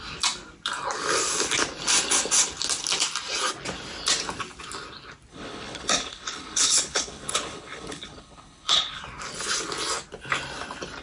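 Dungeness crab being eaten: shells cracking and crunching and meat being chewed, with sharp cracks now and then, the loudest about eight and a half seconds in.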